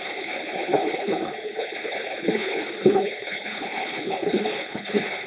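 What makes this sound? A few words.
water tap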